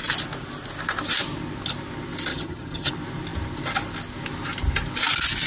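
Scattered light clicks and scratches of a hand handling the plastic inner lining of a refrigerator, with a louder rustle a little after four and a half seconds in.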